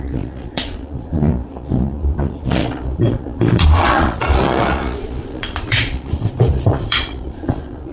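Kitchen handling sounds as buttered dough is worked into a ball by hand: scattered sharp clicks and knocks, with a rubbing, rustling sound about four seconds in.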